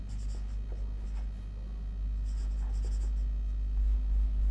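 Marker pen writing on a whiteboard: a few short, faint scratchy strokes as a word is written, over a steady low hum.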